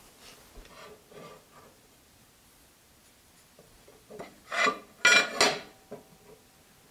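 Scraping and squeaking on a steel plate laid on the bed of a 4x6 horizontal metal-cutting bandsaw. A few faint scrapes come first, then a louder, squeaky scrape lasting about a second and a half a little past the middle.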